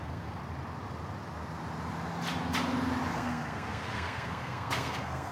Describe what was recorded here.
Here are the cables inside the lamppost clanging in the wind as they sound when you pass by, with all the traffic and noise and wind from around as well as the magnificent clanking sound. Sorry about the wind, I was using a little wind fluffy on the EDIROL R-09 but the breeze was a bit much for it.